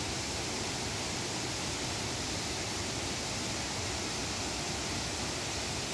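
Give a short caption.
Waterfall running high after heavy rains: a steady rush of falling water.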